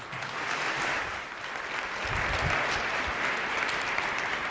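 Audience applauding: a dense patter of many hands clapping that breaks out at once and keeps going, with a few low thuds near the middle.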